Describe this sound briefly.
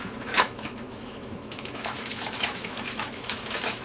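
Foil-wrapped trading card packs from a 2021 Chronicles Draft Picks hobby box crinkling as hands lift and shuffle them: a string of short crinkles.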